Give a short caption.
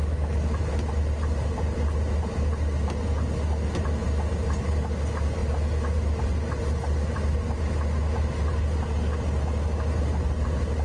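Scania V8 truck engine running steadily while the truck is driven on the road: a constant low drone with road noise, unchanging throughout.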